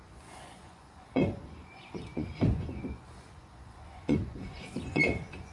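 Steel brake rotor knocking and clinking against the wheel hub as it is fitted over the studs onto a new wheel bearing: one sharp knock about a second in, a few lighter ones, then a run of metal knocks and clinks near the end as it seats.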